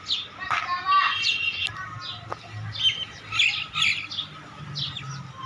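Small birds chirping, with many short, high calls and quick downward-sweeping notes repeating throughout, and a louder trilled call about a second in.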